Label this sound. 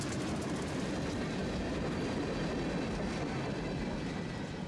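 train horn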